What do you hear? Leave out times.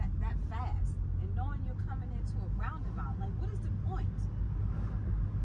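Steady engine and road drone inside the cabin of a moving Hyundai.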